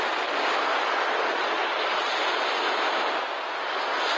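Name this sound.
lake waves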